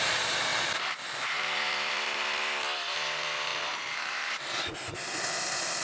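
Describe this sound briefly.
A vacuum runs steadily at the hole while a cordless rotary hammer drills into a concrete foundation wall.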